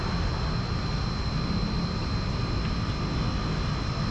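Steady roar of passing street traffic, with a thin high steady tone running through it.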